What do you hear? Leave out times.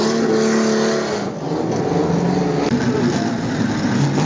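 Drag-racing cars' engines revving hard and accelerating down the strip, the pitch repeatedly dropping and climbing again as they shift, loud throughout.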